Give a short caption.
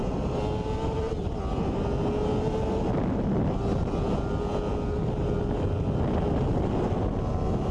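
Wind rushing over an onboard camera microphone on a sport motorcycle at racing speed. Underneath it the engine is faintly audible, its pitch climbing in steps as the bike accelerates out of a corner.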